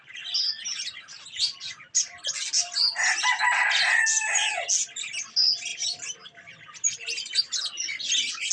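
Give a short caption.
Budgerigars chirping and chattering continuously in a dense run of short, high chirps.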